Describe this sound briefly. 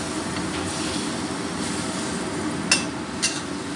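A metal spatula stirs tempe, green beans and tofu in a stainless steel wok, with a little water added to simmer the spice paste. The pan sizzles steadily, dying down gradually.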